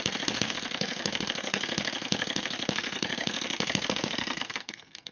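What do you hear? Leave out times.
Miniature single-cylinder, air-cooled four-stroke internal combustion engine running fast with a rapid, even exhaust beat.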